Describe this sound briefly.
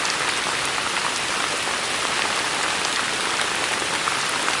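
Steady rain.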